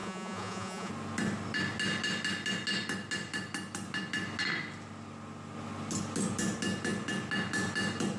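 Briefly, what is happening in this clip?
Hand hammer striking a hot steel knife blank on an anvil in runs of quick, evenly spaced blows, each blow ringing, with pauses between the runs.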